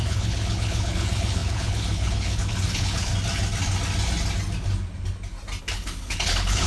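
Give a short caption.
Monster truck's engine heard from inside the cab, running cold just after a cold start and revved repeatedly.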